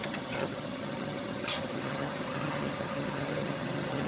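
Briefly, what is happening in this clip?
Tractor running under way, heard from inside its cab.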